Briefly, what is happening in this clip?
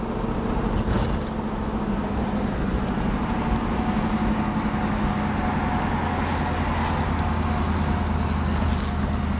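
Interior sound of a 460 cubic-inch V8 with dual four-barrel carburetors driving a car through an automatic transmission, with road noise.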